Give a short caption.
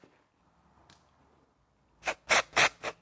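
Aerosol can of dry shampoo sprayed onto the hair roots in short hissing bursts.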